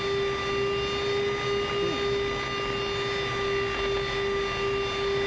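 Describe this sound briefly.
Boeing 737-300 flight-deck noise during the landing rollout: a steady rush of engine and airflow noise with a constant hum over it, unchanging throughout.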